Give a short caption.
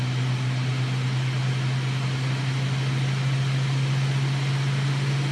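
SP-T156 benchtop centrifuge spinning up: a steady motor hum that rises slowly and evenly in pitch as the rotor accelerates from about 1,700 to 2,500 rpm.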